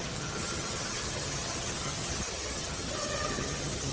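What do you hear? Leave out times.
Oil sizzling steadily in a kadai as a spiced paste fries, with a few brief faint tones in the background.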